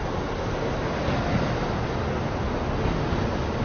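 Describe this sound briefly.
Express train pulling into a station platform and rolling slowly past close by: a steady low rumble from the cars and wheels, with no horn or sharp events.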